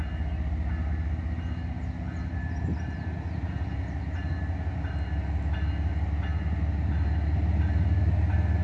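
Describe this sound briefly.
Diesel locomotives of a CN double-stack intermodal freight train pulling away. The engines give a heavy, steady rumble that grows louder as the train picks up speed.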